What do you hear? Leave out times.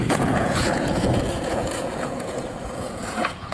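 Skateboard wheels rolling over rough, cracked asphalt, a continuous gritty noise, with a few sharp clacks from the board.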